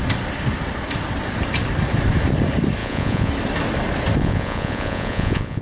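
Road traffic crossing a bridge: a low, uneven rumble from passing cars and bicycles, with scattered sharp clicks and rattles.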